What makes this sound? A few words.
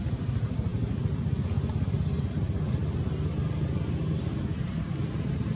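engine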